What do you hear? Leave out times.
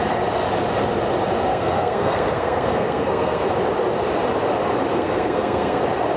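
Alishan Forest Railway narrow-gauge train running through a tunnel: a steady, unbroken rumble and rattle of wheels and carriages.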